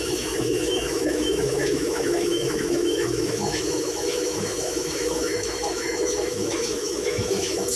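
Steady rushing, hissing noise of tyre-factory machinery, with a constant low hum underneath.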